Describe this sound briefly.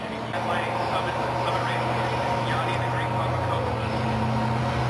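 Drag-racing cars' engines idling and revving at the starting line, several engine notes at once.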